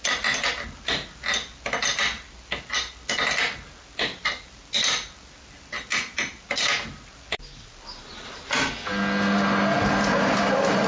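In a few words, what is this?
lathe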